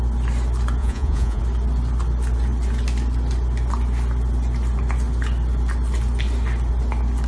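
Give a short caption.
Light, irregular clicks and taps of a wooden treat-puzzle toy's pieces as a corgi puppy noses and licks at it, over a steady low hum.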